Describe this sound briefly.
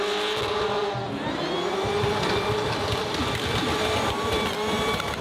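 BMW drift car's engine at high revs during a drift.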